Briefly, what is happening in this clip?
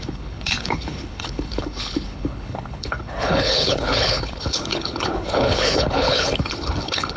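Close-miked eating sounds of soft beef bone marrow in spicy sauce: wet smacking and chewing in bursts, with a few sharp clicks.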